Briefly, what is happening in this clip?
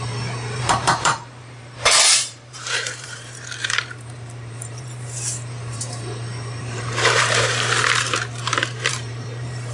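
A utensil knocking and scraping against an aluminium saucepan as freshly added spaghetti is stirred in boiling water, in scattered clinks and short scrapes.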